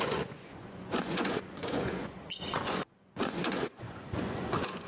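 Basketball play in a large, empty arena: a run of loud, echoing bangs of the ball on the rim, backboard and floor, each ringing on for about half a second, with a dunk at the start and a jump shot a few seconds later.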